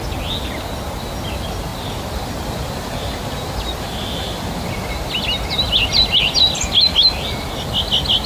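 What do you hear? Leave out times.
Small songbirds singing.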